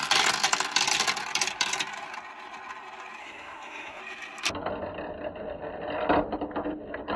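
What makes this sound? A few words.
marble run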